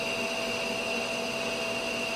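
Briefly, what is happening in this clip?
Monarch engine lathe taking a heavy turning pass on a 1045 steel shaft at 10 thou a revolution: a steady machine hum with a high whine.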